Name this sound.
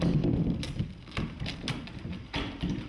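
impacts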